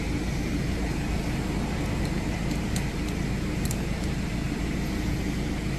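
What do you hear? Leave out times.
A steady low hum in the background.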